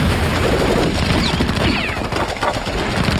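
Heavy gunfire from machine guns and rifles, shots overlapping in a continuous rattle, with a few short falling whines.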